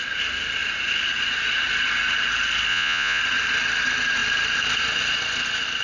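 Homemade Craftsman 6x4 garden tractor's engine running as it drives up pushing snow with its front blade, growing louder as the tractor approaches and easing slightly near the end.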